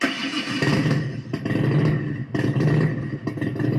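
A motorcycle engine running and revving, loud and cutting in suddenly, its level rising and falling throughout.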